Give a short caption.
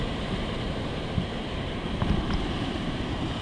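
Sea surf washing around shoreline rocks, with wind buffeting the microphone.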